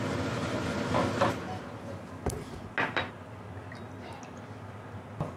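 Clinks and sharp knocks of a soju bottle and shot glass being handled on a tabletop: two loud knocks a moment apart about two and a half seconds in, and a lighter click near the end.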